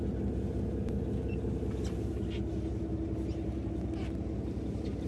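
Tour boat's engine running steadily: a low drone with a held humming tone that fades about three-quarters of the way through, heard from the open deck.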